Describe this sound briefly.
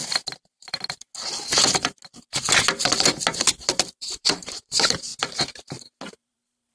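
Handling noise on a phone's microphone.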